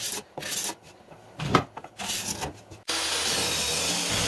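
Steel card scraper drawn across a glued-up walnut and cherry board in about four short rasping strokes, scraping off dried glue beads. About three seconds in it cuts off and a steady hiss takes over.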